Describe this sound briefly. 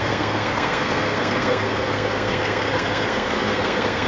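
A large bus engine running close by, a steady low drone with hiss.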